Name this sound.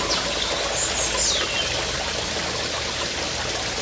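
stream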